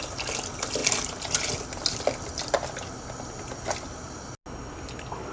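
Chicken stock pouring from a carton into a large pot of thick gumbo base, with irregular splashes that are busiest in the first three seconds and then thin out.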